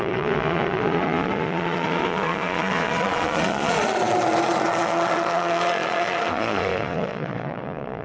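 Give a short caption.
Two street cars drag racing side by side, engines at full throttle and climbing in pitch.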